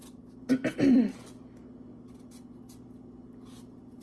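A woman clears her throat once, about a second in. Faint short scrapes of a small knife peeling a potato follow, over a faint steady hum.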